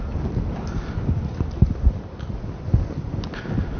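Soft footsteps and clothing rubbing picked up by a clip-on lapel microphone: irregular low thumps with a few faint clicks.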